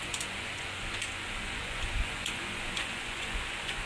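A few faint, scattered plastic ticks as fingers handle the two-pin connector and thin wires of a laptop's CMOS battery on the motherboard, over a steady hiss.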